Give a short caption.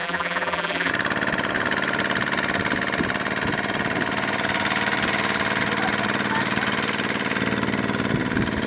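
Kubota ZT155 power tiller's single-cylinder diesel engine chugging steadily while it pulls a loaded trailer through mud.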